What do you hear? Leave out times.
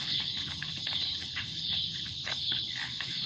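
Tarot cards being shuffled by hand: scattered soft clicks and flicks of the cards, over a steady high insect drone.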